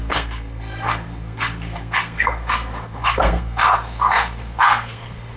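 Packaging handling noise: plastic wrapping on a light stand rustling and a long cardboard box knocking and sliding on a tabletop, in a string of short irregular knocks and rustles.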